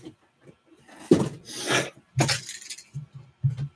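A white plastic keychain with a metal split ring being picked up and handled: the ring jingles and clinks in two bursts about a second apart, followed by a few softer knocks.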